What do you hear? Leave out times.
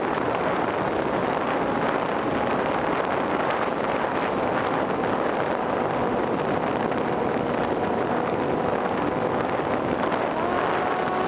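Model airplane's motor and propeller running under a heavy rush of wind, heard from the onboard camera.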